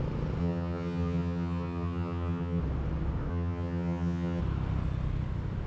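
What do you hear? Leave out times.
City street traffic heard from a moving motorcycle.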